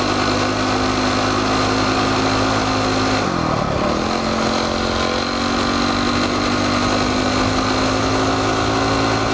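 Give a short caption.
Coleman CT200U-EX minibike's single-cylinder four-stroke engine pulling the bike along through its torque converter, geared to 6.66:1 with a 9-tooth jackshaft and 60-tooth rear sprocket.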